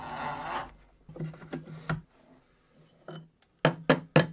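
Antique Ixion hand-crank drill press cutting through steel plate, its steady drilling noise stopping about a second in. After a few faint clicks, a quick run of about five sharp metallic clinks and taps comes near the end as the drilled steel plate is lifted from the wood block and chips.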